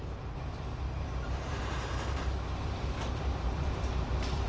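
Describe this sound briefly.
Diesel railcar's engine idling with a steady low rumble while the train stands at a station.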